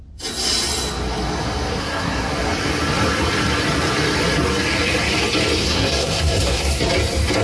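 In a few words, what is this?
running water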